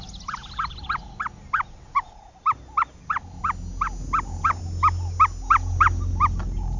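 Ostrich chicks peeping: short, evenly repeated chirps, about three a second, over a low steady rumble.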